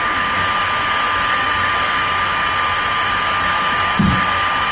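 Steady background hiss with a thin constant whine running through it, and a brief murmur from a voice about four seconds in.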